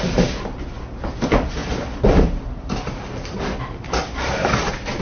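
Cardboard box being opened by hand, without a cutter: cardboard rustling and scraping with a few knocks, the loudest a sharp knock about two seconds in, and a longer rustle near the end.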